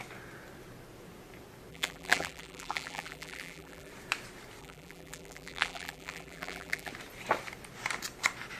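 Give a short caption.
Clear plastic page sleeves crinkling and crackling as they are handled and turned.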